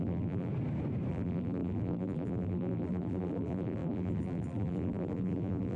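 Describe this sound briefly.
Strong wind buffeting the camera microphone: a loud, steady low rumble without any clear pitch.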